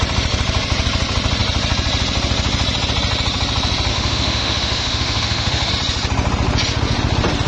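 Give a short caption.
Homemade engine-driven circular sawmill running steadily while its blade rips lengthwise through a log, with a constant low engine rumble.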